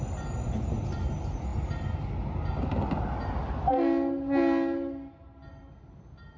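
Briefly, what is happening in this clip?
A semi tractor-trailer passes close by.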